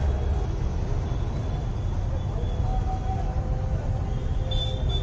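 Steady low rumble of background traffic noise, with faint steady tones above it.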